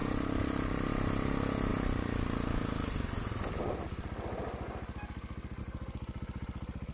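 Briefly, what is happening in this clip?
Trial motorcycle engine running at low speed with short throttle blips.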